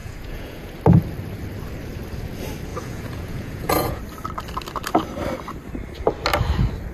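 Scattered clinks and knocks of dishes and a pan being handled on a wooden table, with one sharp knock about a second in, and the clicks of a bottle cap being twisted open near the end.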